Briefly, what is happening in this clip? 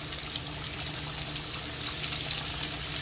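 Floured chicken pieces deep-frying in hot peanut oil in a stainless steel pot.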